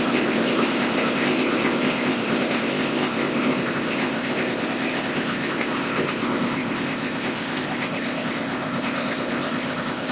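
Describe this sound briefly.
Metal lathe running under power while its tool turns a metal R8 shank under coolant: a steady mechanical drone with a constant gear hum.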